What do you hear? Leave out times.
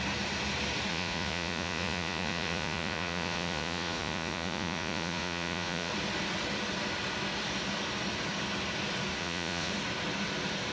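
Twin-engine turbofan jet airliner taxiing slowly at low thrust. Its engines give a steady whine with a high whistling tone over a low rumble.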